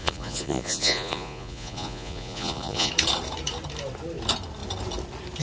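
Wire shopping cart rattling as it is pushed over a hard store floor, with a low rumble from its wheels and a few sharp clinks from the glassware riding in its basket.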